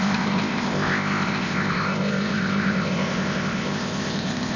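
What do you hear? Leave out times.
Small engine-driven water pump on a water bowser skid running steadily at working speed while its spray boom sprays water.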